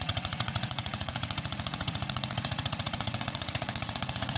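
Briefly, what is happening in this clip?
Two-wheel walking tractor's single-cylinder diesel engine chugging steadily under load as it pulls a disc plow through the soil, with a rapid, even firing beat; a loud sound.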